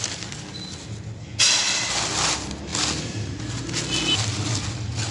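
Yellow tissue paper crinkling and rustling as it is handled and pressed into a cardboard box, starting suddenly about one and a half seconds in.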